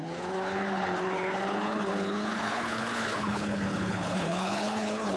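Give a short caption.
Rally cars at full speed on special stages, one after another: engines revving hard and falling back through gear changes and lifts. Tyre and gravel noise rises in places, and the sound changes abruptly several times as one car gives way to the next.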